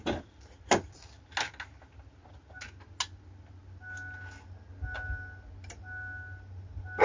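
A few sharp clicks and knocks, then the Ford truck's two-tone warning chime beeping about once a second, as the key goes on before the 7.3 Power Stroke diesel is started. Near the end comes a short, loud rush of noise lasting about half a second.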